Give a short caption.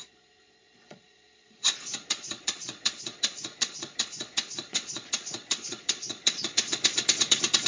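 Stuart 5A model steam engine running on compressed air on its first test run, giving a rapid, regular exhaust beat with hiss.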